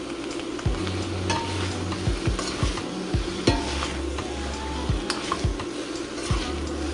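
Miki noodles sizzling in a stainless steel pan while being tossed and stirred with utensils, with scattered clicks of the utensils against the pan.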